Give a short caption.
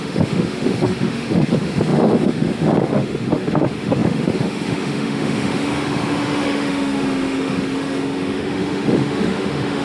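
Small lawn mower engine on a homemade remote-controlled mower running steadily as it drives and mows, its pitch wavering slightly.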